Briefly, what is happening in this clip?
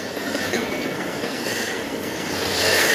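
Double-stack intermodal freight train rolling past close by: a steady rumble of steel wheels on the rails.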